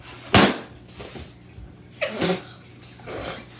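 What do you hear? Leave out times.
Latex balloons being blown up by mouth, with repeated puffs of breath and rubber squeaking, and three loud sharp balloon pops.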